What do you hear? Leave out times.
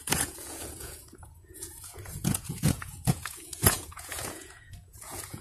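A curved metal blade scraping and digging in dry, crumbly soil and dead grass around wild sweet potato tubers.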